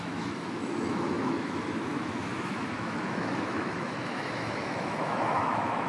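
Road traffic noise: a steady wash of passing vehicles, swelling as a vehicle goes by about five and a half seconds in.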